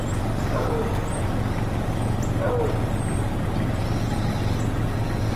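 A steady low rumble like a running vehicle or engine. Two short falling calls come through it, one about half a second in and one about two and a half seconds in, with a few faint high chirps.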